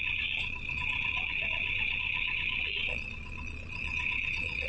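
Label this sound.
backhoe loader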